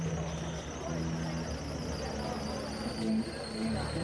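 Solo guitar through a PA playing slow, sustained low notes one after another, the loudest a little past three seconds in, over crowd chatter and a faint steady high whine.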